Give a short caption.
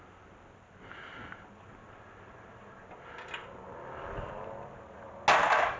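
Metal clank of the brake caliper being worked off the rotor and bracket.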